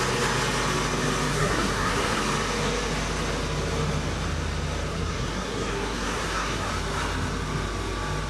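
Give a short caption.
An elevator car travelling in its shaft.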